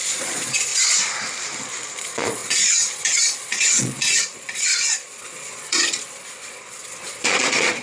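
Steel ladle scraping an iron kadhai and knocking against it and the rim of an aluminium pressure cooker while fried onion-tomato masala is scooped into cooked chana dal, with a light sizzle from the hot pan. A single sharp knock comes about two and a half seconds in and another about six seconds in, and the loudest run of rapid clanks near the end as the masala is stirred into the dal in the cooker.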